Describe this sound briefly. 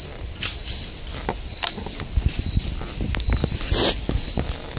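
Steady chorus of night insects trilling, a high pulsing drone, with scattered faint clicks and rustles in the brush.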